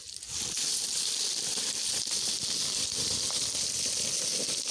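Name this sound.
scree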